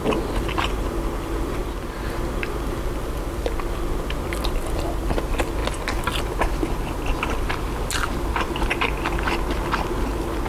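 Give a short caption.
Close-miked eating sounds: biting and chewing grilled mala-sauced skewered food and fresh cucumber slices.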